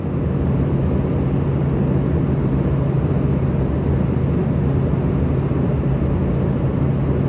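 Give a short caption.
Steady interior drone of an Embraer ERJ145 in cruise: its Rolls-Royce AE3007 turbofans and the airflow, heard from inside the aircraft. A constant low hum runs under an even rush of noise.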